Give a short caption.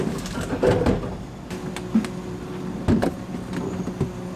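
Stainless-steel commercial refrigerator door and plastic dough boxes being handled, a series of clunks and clatters over a steady hum.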